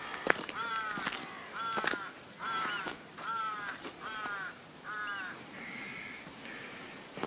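A crow cawing, faint: a run of about seven short harsh caws, each dropping slightly in pitch, spaced under a second apart and stopping about five and a half seconds in.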